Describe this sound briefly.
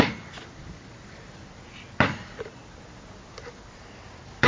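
Basketball bouncing on a concrete driveway.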